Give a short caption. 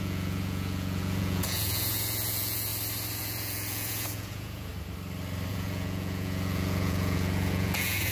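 Pressure washer running with a steady engine hum while its foam cannon sprays soapy foam in hissing stretches.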